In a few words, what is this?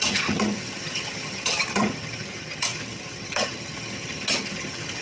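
spatula in wok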